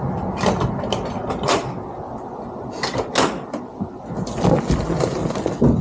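Sharp knocks and clicks from a hard-shell rooftop tent's lid and latches being handled. About two-thirds in, the lid lifts open and the tent fabric unfolds with a steady rustle.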